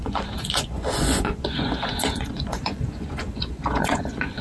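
Close-miked chewing of a sauce-covered boiled egg: quiet, wet mouth clicks and lip smacks at irregular intervals, the sharpest about two seconds in.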